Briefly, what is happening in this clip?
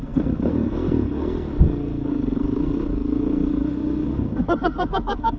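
Off-road dirt bike engine running under a rider's varying throttle, its note rising and falling.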